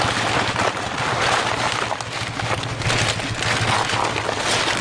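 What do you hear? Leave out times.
Dry banana leaves crackling and rustling as they are pulled and torn by hand.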